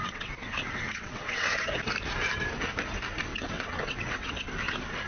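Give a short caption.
Eating by hand: fingers squishing and mixing rice with curry on a plate, and mouth chewing. The sound is a close, irregular run of wet squelches, smacks and small clicks.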